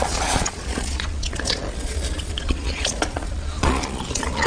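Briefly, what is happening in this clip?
Close-miked chewing and biting, a person eating a soap-bar-shaped piece dipped in ketchup, with many sharp mouth clicks over a steady low hum.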